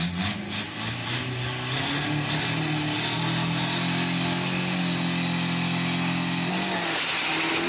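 Turbo-diesel drag pickup held at high revs on the start line, its engine note steady while the turbocharger's whistle climbs steadily in pitch as boost builds. About six seconds in, the steady note breaks up as the truck launches.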